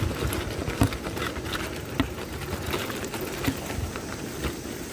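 Motorcycle moving slowly over a rough off-road dirt track: a low engine rumble under irregular clicks, knocks and rattles as the bike jolts over stones.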